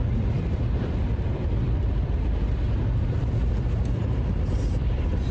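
Steady low rumble of a car driving at road speed, with road and engine noise heard from inside the cabin.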